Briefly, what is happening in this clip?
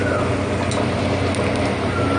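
A steady low mechanical hum.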